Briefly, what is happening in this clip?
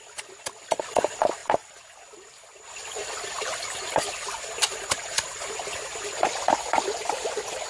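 Cleaver chopping rapidly on a round wooden cutting board, mincing.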